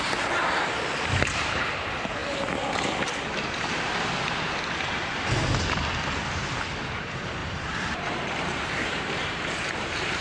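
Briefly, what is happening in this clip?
Ice hockey play on an indoor rink: skate blades scraping and carving on the ice.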